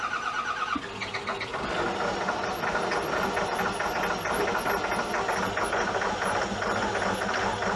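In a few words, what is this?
diesel engine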